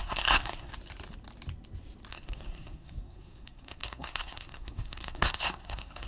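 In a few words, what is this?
foil wrapper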